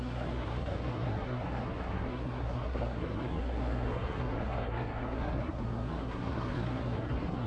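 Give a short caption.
Motorbike engine running steadily while riding along, mixed with road noise.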